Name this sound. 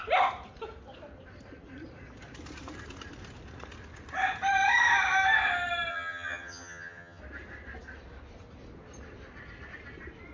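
rooster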